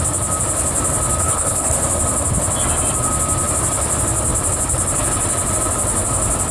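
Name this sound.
freight train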